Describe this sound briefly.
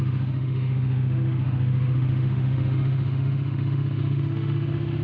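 Cruiser motorcycle engine running steadily at road speed while riding, heard from the saddle as a low, even drone.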